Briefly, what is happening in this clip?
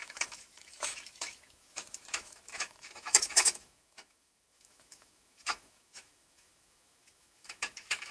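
Ferrets scrabbling about a wire-mesh hutch.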